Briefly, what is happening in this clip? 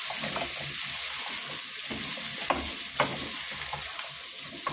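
Potatoes and spices frying in a pot with a steady sizzle while being stirred, the utensil scraping and knocking against the pot at irregular moments.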